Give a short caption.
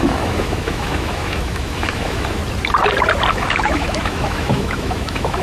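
Canoe paddle strokes in calm water.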